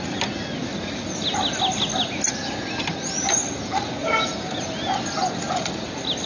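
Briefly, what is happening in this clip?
Female bananaquit calling: thin, high chips and short rapid trills. A few sharp clicks cut in.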